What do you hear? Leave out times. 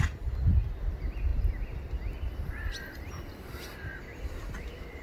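Horse trotting on a soft arena surface, its hoofbeats faint under a steady low rumble.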